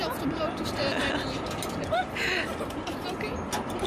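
Indistinct chatter of diners in the background, with a few short, sharp clicks of a metal fork on a ceramic plate.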